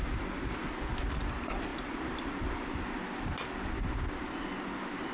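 A few light clicks and taps of brass door hinges being handled and set against the plywood, with one sharper click a little over halfway through, over a steady fan hum.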